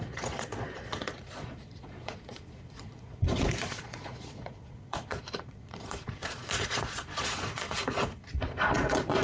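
Banknotes rustling and clear plastic binder pockets crinkling as paper money is slid into a zippered cash-budget binder wallet, with scattered small clicks. The handling gets busier and louder near the end.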